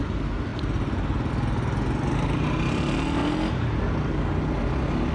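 Traffic noise from motor vehicles running, with a motorcycle engine rising in pitch as it speeds up, from about two to three and a half seconds in.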